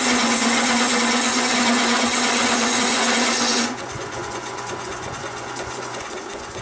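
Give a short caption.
Wood lathe running with a steady hum while a turning tool cuts into the spinning wooden spindle, a loud, even cutting noise as shavings come off.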